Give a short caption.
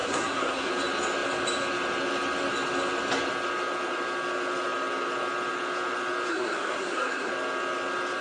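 Milling machine spindle running with a steady whine while an end mill cuts a slot in a steel blank, fed back and forth along the slot.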